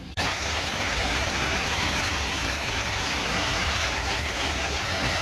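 Heavy rain falling, a loud steady hiss that starts abruptly about half a second in.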